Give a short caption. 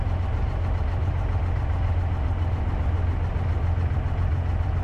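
An abra water taxi's inboard diesel engine idling with a steady low hum.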